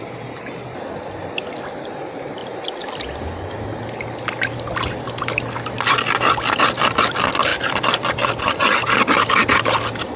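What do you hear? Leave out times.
Hands splashing and sloshing pig ears in shallow river water, with a steady trickle of water and small splashes.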